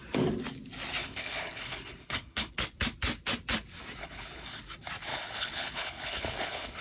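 A sharp knock about half a second in, then a quick run of rubbing strokes, about five a second for a second and a half, as a cloth is scrubbed over embossed cardstock to wipe paint off the raised letters, with fainter rubbing after.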